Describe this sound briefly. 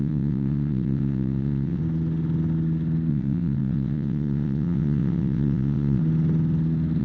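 Rotax 582 two-stroke twin engine of a Spectrum Beaver RX 550 ultralight running at low taxi power, turning its two-blade propeller. The pitch holds steady.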